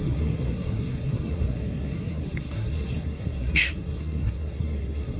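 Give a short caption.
Steady low rumble of an airliner's engines and wheels heard inside the cabin as the plane rolls along the runway after landing.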